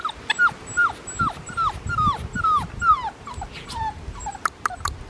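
Young Australian Shepherd puppy giving a quick series of short, high calls, each falling in pitch, about three a second, tailing off about four seconds in. Rustling and a few sharp clicks come between and after the calls.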